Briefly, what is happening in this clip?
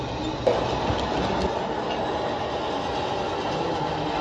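G scale model freight train rolling on the track: a steady rumble of wheels on rails with clicking over the rail joints.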